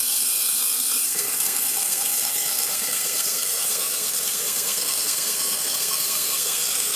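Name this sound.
steam engine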